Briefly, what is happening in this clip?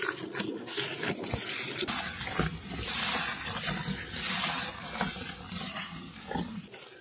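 Cow being milked by hand: repeated squirts of milk hitting the frothy milk in a steel bucket, in a quick alternating rhythm.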